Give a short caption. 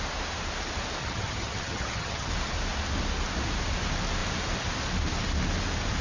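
Thunderstorm.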